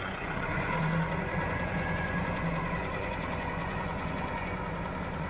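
Kubota 4WD tractor's diesel engine working steadily under load as the tractor strains to climb a sand ledge. The engine note firms up about a second in and then holds steady.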